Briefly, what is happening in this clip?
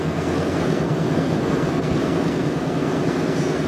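A pair of EMD GP38-2 diesel locomotives running with their two-stroke diesel engines in a steady drone as they move a train of freight cars.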